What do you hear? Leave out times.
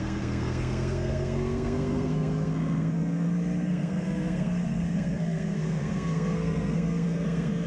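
Yamaha sport motorcycle's engine heard onboard, held at steady high revs.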